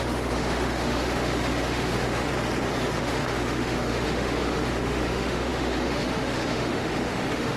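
A canal barge breaking through ice: a continuous rushing churn of water and broken ice at the bow over the steady low hum of its engine, with scattered small ticks.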